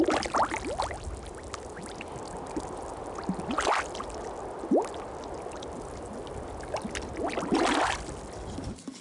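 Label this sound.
wet clay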